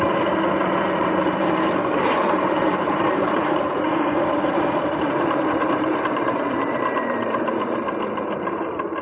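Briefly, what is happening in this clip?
Sur-Ron electric dirt bike's motor and drivetrain whining while riding.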